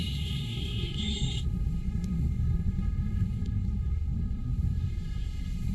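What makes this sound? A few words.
car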